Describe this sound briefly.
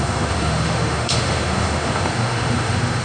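Ford 460 cubic-inch big-block V8 idling steadily with a low, even rumble, breathing through two-chamber Flowmaster mufflers. A few faint clicks are heard over it.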